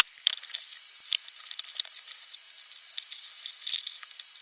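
Light clicks and taps of a soldering iron, wire and a small circuit board being handled on a wooden desk during soldering, with a faint steady high-pitched whine underneath. The sharpest click comes about a quarter second in.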